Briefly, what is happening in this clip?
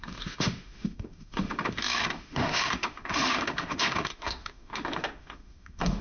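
Hand socket ratchet clicking in several quick bursts as it backs out the seat-mount bolts on a motorcycle frame.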